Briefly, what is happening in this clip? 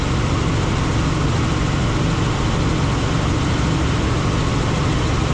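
Helicopter's engine and rotor running steadily, a constant loud noise with no change in pitch or level.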